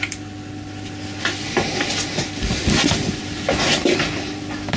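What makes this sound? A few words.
tool handling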